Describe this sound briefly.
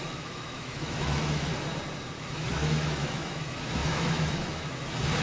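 Ford 4.6 V8 engine running under throttle, heard from inside the truck's cab.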